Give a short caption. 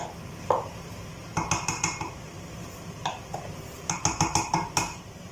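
Wooden spoon stirring vegetables in a stainless steel pot, knocking against the pot in scattered clacks.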